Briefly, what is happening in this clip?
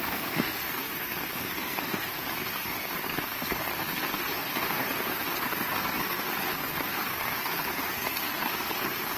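Heavy rain falling steadily, a dense even hiss of drops striking surfaces.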